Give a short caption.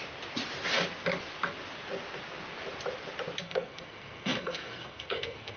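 Screwdriver prying a stator out of a GM SI-series alternator's rear housing: scattered sharp metal clicks and light scrapes.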